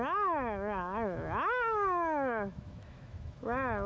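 A woman's voice making wordless, warbling sounds, the pitch swinging up and down several times and then sliding down in one long fall; a second warbling stretch starts near the end. It is a silly voice given to a squeezed snapdragon flower as if its mouth were talking.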